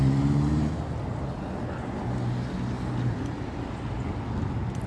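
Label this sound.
vehicle engine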